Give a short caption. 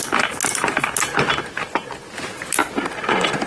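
Irregular metallic clicks and clinks of a spark plug wrench working the old plug out of a string trimmer's engine head.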